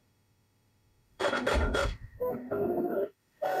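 Flashforge AD5X 3D printer working on resume: starting about one and a half seconds in, a quick run of clicks and clatter, then a steady whir from the stepper motors as the toolhead moves.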